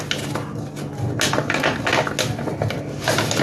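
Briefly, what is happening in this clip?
Paper flour bag rustling and a measuring cup scraping and clicking as all-purpose flour is scooped out and levelled: short, irregular clicks and scrapes in several clusters.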